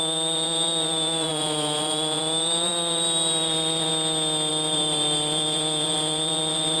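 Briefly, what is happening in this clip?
Quadcopter's electric motors and propellers humming loudly, heard from the camera mounted on the craft.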